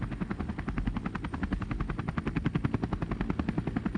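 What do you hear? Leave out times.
Quadcopter drone's motors and propellers heard through its own onboard camera, a fast, even chopping pulse with a thin, steady high whine above it.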